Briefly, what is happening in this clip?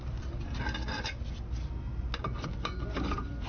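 Combination wrenches clinking against the drive shaft flange bolts as they are worked loose: a scattering of short, sharp metal clicks at uneven times over a steady low hum.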